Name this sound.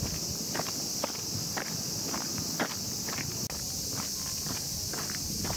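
insects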